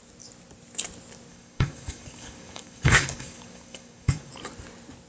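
Cutting pliers crunching into a hollow fishing weight, a few separate squeezes with the loudest about two and a half seconds in, scoring it partway round rather than cutting straight through so its line hole is not blocked.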